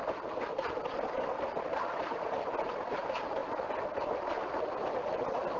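A train running past: a steady noise of wheels on rail, with a few sharp clicks.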